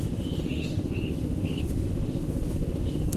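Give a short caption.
Cast net being handled on sand: soft rustles and scattered sharp clicks over a steady low rumble, with faint high chirps now and then.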